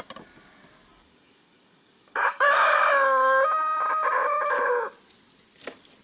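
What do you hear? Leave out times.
A run of sharp, irregular knocks of a knife chopping on a wooden cutting board.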